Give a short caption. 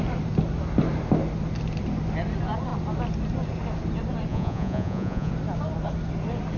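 Outdoor ambience: a steady low hum over a low rumble.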